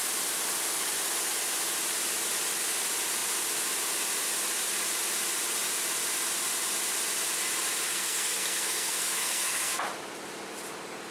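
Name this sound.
car wash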